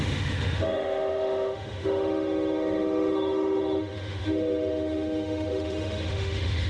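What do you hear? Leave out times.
Amtrak diesel locomotive's chord horn sounding in blasts.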